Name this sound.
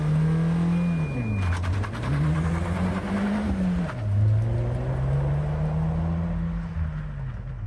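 rally car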